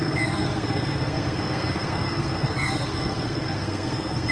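Steady low hum like an idling engine, under a thin steady high whine, with a short falling squeak repeated about every two seconds.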